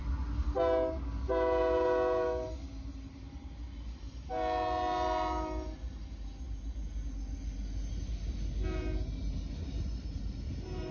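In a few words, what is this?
train horn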